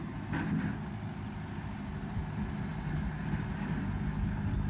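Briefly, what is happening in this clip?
John Deere loader tractor's diesel engine running steadily.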